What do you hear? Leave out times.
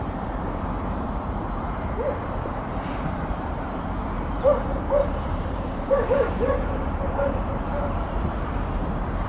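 Steady low outdoor rumble.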